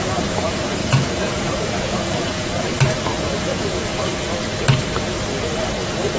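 Computer mouse button clicked three times, about two seconds apart: single sharp clicks over faint background hiss.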